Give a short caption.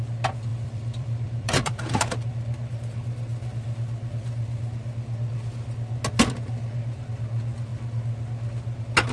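Dishes and cooking utensils knocking and clinking while being washed at a kitchen sink: about a dozen sharp, separate knocks at irregular intervals over a steady low hum.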